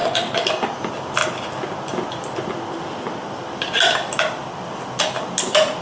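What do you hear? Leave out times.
Hard plastic clicks and clacks of interchangeable plug heads being handled, taken off and fitted onto a laptop power adapter.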